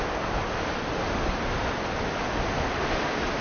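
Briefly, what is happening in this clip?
Ocean surf breaking and washing onto a beach: a continuous rushing hiss that swells gently now and then.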